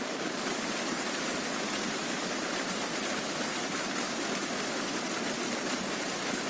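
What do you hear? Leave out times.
Small waterfall plunging onto rocks, heard close up: a loud, steady rush of falling water, mostly hiss with little deep rumble, unchanging throughout.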